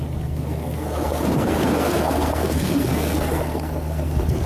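Steady low hum of a fishing boat's engine idling, under a rush of wind and water noise that swells for a couple of seconds in the middle.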